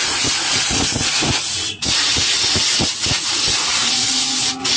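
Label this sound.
air blow gun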